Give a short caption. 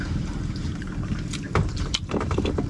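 Fishing boat's engine running with a steady low rumble, with scattered clicks and knocks of plates and handling over it.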